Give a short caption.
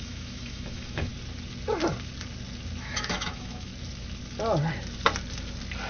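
Food sizzling in a frying pan, with a utensil clicking and scraping against the pan as it is stirred.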